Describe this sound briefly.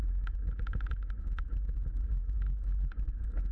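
Mountain bike ridden over a rough dirt track, heard through a camera mounted on the bike or rider: a loud, steady low rumble with constant rattling and clicking from the bumps.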